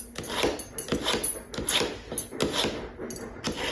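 A kitchen knife blade drawn repeatedly through a three-stage hand knife sharpener: short metal-on-abrasive rasping strokes, about two a second.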